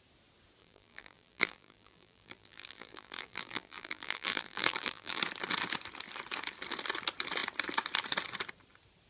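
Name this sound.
plastic wrapper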